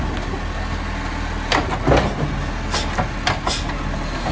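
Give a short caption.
Side-loader garbage truck's diesel engine running steadily, with repeated sharp clanks and knocks as its mechanical arm picks up and empties wheelie bins.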